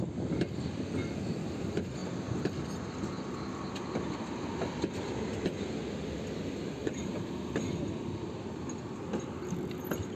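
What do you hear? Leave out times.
Two coupled Konstal 105N-family high-floor tramcars rolling past on curved track, with a steady wheel rumble and many sharp clacks over rail joints and points. The sound slowly fades as the tram moves away.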